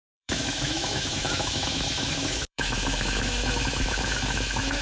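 Food cooking in hot liquid on the stove: a steady bubbling hiss with many small pops and crackles. It starts abruptly about half a second in and drops out for a moment near the middle.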